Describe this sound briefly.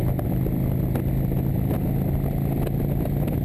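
Indian V-twin motorcycle engine running at road speed under dense wind and road noise. The engine note steps up and down in pitch a few times.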